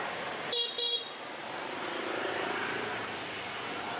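Vehicle horn giving two short beeps about a second in, over steady background noise.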